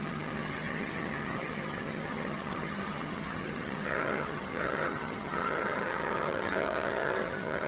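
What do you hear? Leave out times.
Lionel O-gauge Polar Express model train running on the track with a steady rumble. The steam locomotive's whistle sounds in several short blasts.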